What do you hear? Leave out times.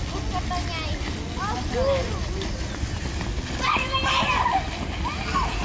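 Young children's voices calling out and squealing as they play.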